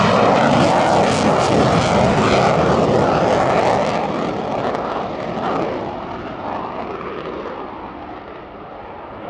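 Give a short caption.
Lockheed Martin F-35A's Pratt & Whitney F135 turbofan passing on landing approach: a loud jet roar with a high whine that slowly falls in pitch.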